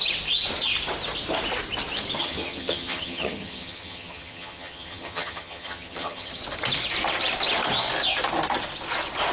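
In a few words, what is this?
bird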